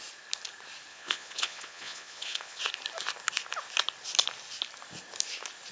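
Newborn Shar Pei puppies suckling at their mother's teats: irregular soft wet clicks and smacks, several a second.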